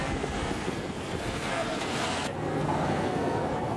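Strong wind rushing over the microphone, a dense steady rushing noise; a little under two and a half seconds in, the high hiss drops off suddenly and a lower rush carries on.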